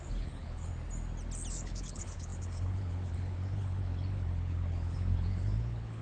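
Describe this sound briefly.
Hummingbirds hovering.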